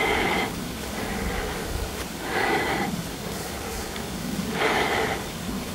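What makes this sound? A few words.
breathing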